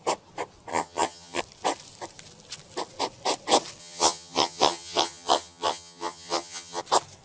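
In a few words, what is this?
hedgehog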